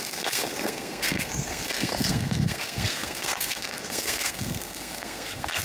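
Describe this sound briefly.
Footsteps through dry, burnt ground litter: irregular crunches and snaps of dry leaves and charred twigs underfoot.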